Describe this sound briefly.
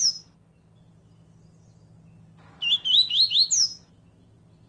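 Papa-capim seedeater singing.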